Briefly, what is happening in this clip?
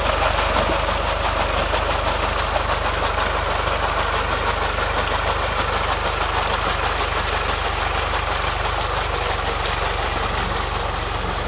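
Powertrac Euro 45 tractor's three-cylinder diesel engine running steadily as it pulls a puddler and leveler through flooded paddy mud.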